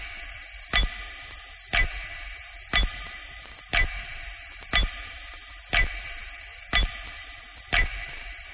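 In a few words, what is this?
clock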